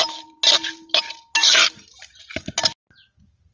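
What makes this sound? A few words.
spatula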